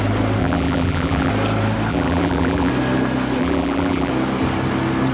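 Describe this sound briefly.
Boat engine running steadily under way, with water rushing past the hull.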